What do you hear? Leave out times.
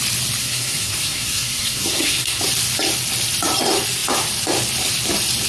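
Sliced onions sizzling in hot oil in a kadai.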